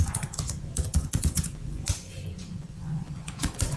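Computer keyboard being typed on: a quick, irregular run of key clicks over a low steady hum.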